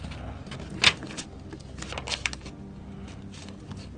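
A sheet of origami paper faintly rustling and crinkling as it is folded and creased by hand on a table. There is a short crinkle about a second in and a few more a little after two seconds.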